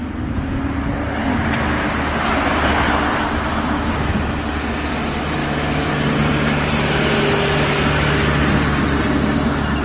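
Boeing 777F freighter's GE90 turbofan engines running as the jet rolls past on the ground: a steady jet rumble and hiss that swells gently, with a low steady hum joining about five seconds in.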